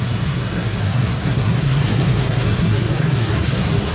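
Steady outdoor background noise: a low rumble with an even hiss, with no distinct animal calls.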